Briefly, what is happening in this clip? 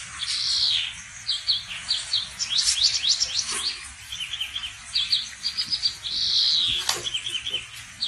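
Small songbirds singing: quick runs of high chirping notes, one after another with short gaps.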